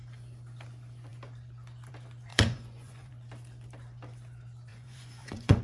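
A convertible laptop being handled and flipped from tablet to laptop mode on a wooden table: two sharp knocks about three seconds apart, the second the louder, with a few light ticks between them, over a steady low hum.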